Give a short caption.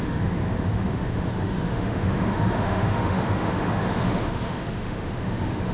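Steady in-cabin road noise of a car driving on a wet road: a low rumble of tyres and engine.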